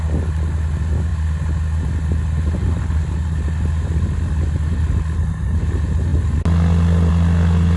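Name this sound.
aircraft engine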